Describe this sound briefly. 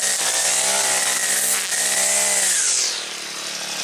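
String trimmer with a four-stroke Honda GX50-clone engine running at high throttle, its pitch wavering up and down as the line cuts through grass and brush.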